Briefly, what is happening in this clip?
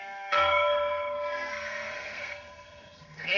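Animals bleating in a string of quavering calls.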